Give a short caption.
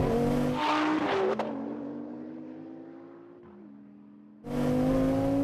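Tuned car engines accelerating hard at full throttle through the gears, heard from inside a car: the pitch climbs and drops back at each gear change.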